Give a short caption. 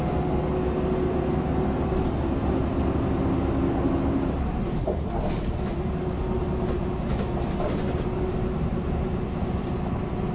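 MAN NL202 city bus's D08 diesel engine idling steadily, heard from inside the passenger cabin, its pitch wavering slightly.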